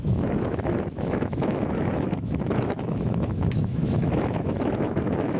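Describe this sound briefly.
Strong wind buffeting an outdoor camera microphone.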